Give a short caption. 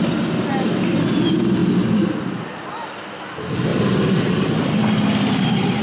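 Chorus of American alligators bellowing: deep, overlapping rumbling calls.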